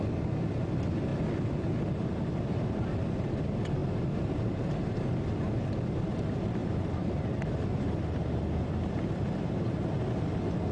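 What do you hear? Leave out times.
Steady jet engine noise and rumble heard inside an airliner cabin while the plane taxis on the ground, with a faint steady whine over it.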